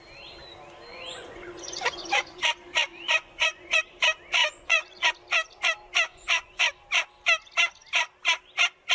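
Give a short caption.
Wild turkeys calling.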